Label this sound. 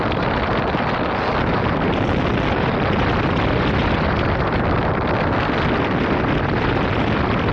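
wind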